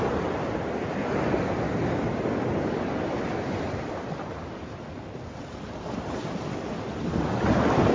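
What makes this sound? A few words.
ocean waves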